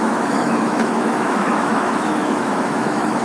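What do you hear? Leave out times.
Steady outdoor background noise.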